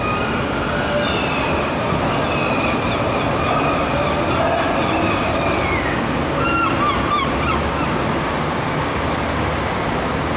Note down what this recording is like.
Recorded around 8:30AM from a balcony near the Rijswijkseplein, The Hague. At my girlfriend's house you can hear a never ending stream of traffic sounds. There's an elevated train, many cars and motorcycles, trams (with their squeaking wheels) and even a few boats. A very rich mixture, so I tried to record it.